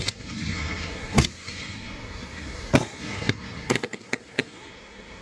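Big colour firework shells going off: three loud bangs about a second and a half apart, then a quick cluster of sharper cracks about three and a half seconds in.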